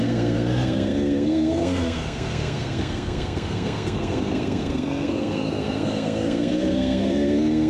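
KTM 300 EXC two-stroke enduro engine heard from on board, revving as the bike accelerates and backs off around the course. Its pitch climbs, drops about one and a half seconds in, then climbs again and falls off sharply at the very end.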